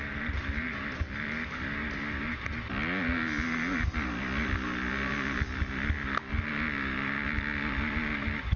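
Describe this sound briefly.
Dirt bike engine at racing speed, revs rising and falling again and again as the rider works the throttle over rough ground.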